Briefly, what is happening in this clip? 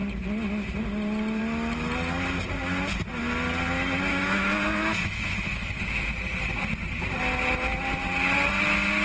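Turbocharged three-rotor rotary engine of a race car, heard onboard at full race pace.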